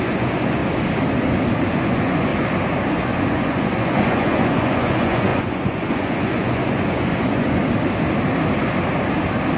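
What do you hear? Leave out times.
Ocean surf washing onto a shore.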